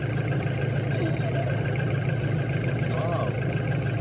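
A vehicle engine idling steadily, a constant low hum with no change in speed.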